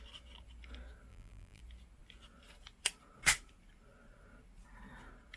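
Plastic lens cover being pressed onto a Ulanzi GoPro Hero 8 vlog case: faint handling rustle, then two sharp plastic clicks about half a second apart midway as the cover snaps into place.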